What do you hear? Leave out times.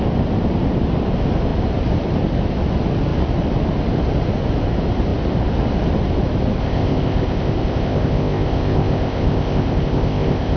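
Loud, steady wind noise from the airflow over a wing-mounted action camera on a Schweizer 2-33 glider in flight, with no engine or other sound.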